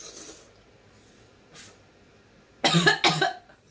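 A woman coughing twice in quick succession about three seconds in, after a faint breath near the start. The coughs are brought on by the burning heat of an extremely spicy lollipop held in her mouth.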